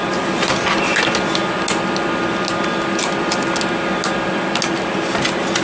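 Irregular light plastic clicks and taps from hands handling an Acer Aspire E 15 laptop's keyboard deck and case while its ribbon cables are being reconnected, over a steady faint hum.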